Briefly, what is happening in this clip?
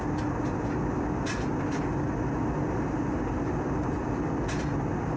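Steady cabin noise of an Airbus A320neo in cruise, heard at a window seat beside its Pratt & Whitney geared turbofan: an even rush of airflow and engine noise with a steady low hum, and scattered faint ticks.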